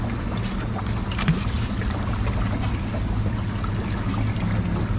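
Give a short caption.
Steady low hum of a motor on a fishing boat, under wind and water noise.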